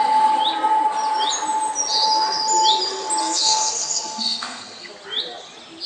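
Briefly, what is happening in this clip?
Wild birds chirping and calling, with quick repeated chirps and trills overlapping.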